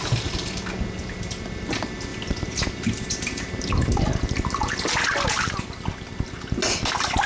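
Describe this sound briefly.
Kitchen sink faucet running, with water splashing and dribbling as it is rinsed over a baby in the sink.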